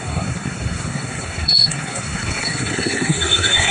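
Motorcycle engine running steadily, with one brief high squeak a little under two seconds in.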